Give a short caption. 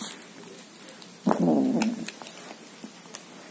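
Ginger kitten eating from a plastic bowl: a scatter of small chewing and crunching clicks throughout.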